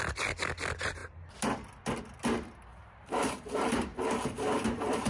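Metal drawers of a Craftsman tool box run on dry slides: a quick string of clicks and knocks, then from about three seconds in a long scraping slide. The slides want WD-40 or grease.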